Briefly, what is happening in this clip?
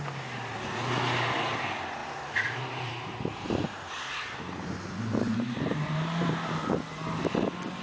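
Rally car engines at full throttle, revving up and falling back again and again in pitch as the cars brake for the corner, change gear and accelerate away.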